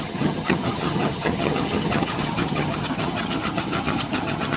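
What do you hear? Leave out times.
Small steam tank locomotive venting steam: a high hiss that comes in bursts, starting and stopping.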